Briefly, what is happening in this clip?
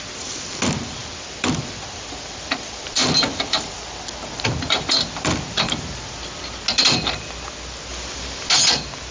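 Steel-framed portable horse stall panels clanking as a divider is set into its connectors: a dozen or so irregular metal knocks and clanks, some with a brief ring.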